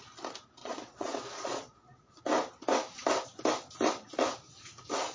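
Coconut half scraped against a hand coconut grater, shredding the white meat: rough scraping strokes. A few come irregularly at first, then after a short pause a steady run of about three strokes a second.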